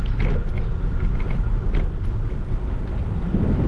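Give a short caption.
City street traffic: cars and buses running and passing.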